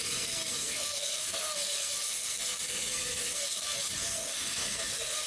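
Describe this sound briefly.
DeWalt angle grinder grinding the edge of a steel plate, its motor whine wavering in pitch as the disc is pressed into the steel, over a steady high grinding hiss.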